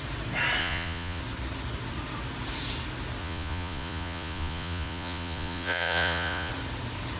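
A man breathing out heavily three times, sighing exhales about half a second in, about two and a half seconds in and near six seconds in, the last the loudest, while he rests at the pull-up bar between efforts.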